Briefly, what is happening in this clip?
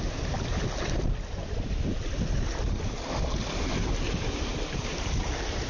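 Seawater surging and lapping against rock walls in a narrow channel, with wind buffeting the microphone in low gusts.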